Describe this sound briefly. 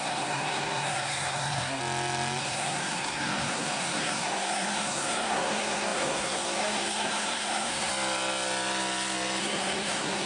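Modified four-wheel-drive pulling truck of about 1,600 horsepower running flat out under load while dragging a weight-transfer sled.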